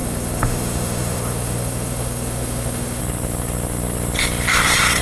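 Dirt bike engine idling with a steady low hum, with a single short click about half a second in. Near the end a rustling noise comes in with several sharp clicks.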